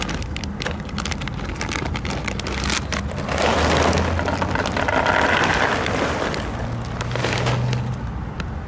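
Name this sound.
cat food bag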